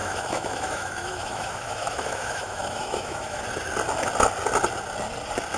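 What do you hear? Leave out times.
Razor electric scooter running over a bumpy dirt trail: a steady motor whine over the rattle of its small wheels and frame, with a few knocks from bumps.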